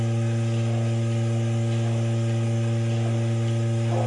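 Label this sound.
milking machine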